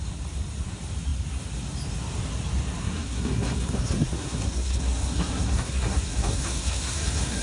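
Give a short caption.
Steam locomotive drawing slowly past at close range: a steady low rumble with hissing steam.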